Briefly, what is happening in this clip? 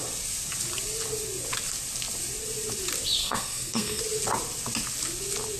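Metal potato masher mashing boiled pumpkin on a ceramic plate: soft squashing with scattered sharp clicks as the masher meets the plate.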